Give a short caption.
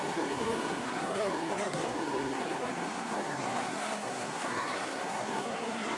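Engines of a pack of sportsman-class dirt-track stock cars racing, a loud continuous drone whose pitch rises and falls as the cars go through the turns.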